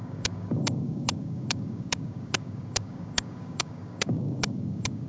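A steady low hum with a sharp tick repeating evenly about two and a half times a second, a playback or transfer fault in the old recording that also runs under the narration. The hum swells into a low rumble twice, about a second in and again past four seconds.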